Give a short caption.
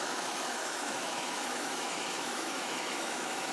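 Stick welding with nickel rod on cast iron: a steady crackling hiss from the arc, mixed with the hiss of a heating torch's flame held on the part to keep it from cooling and cracking.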